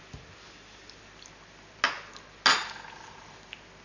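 A metal spoon clinking twice against a hard surface about two seconds in, the second clink ringing briefly. A soft low thump comes shortly after the start.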